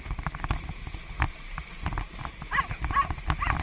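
A pony and carriage splashing through shallow water, with the water churning, many sharp clicks and knocks, and wind on the microphone. A few short, high pitched calls come about three seconds in.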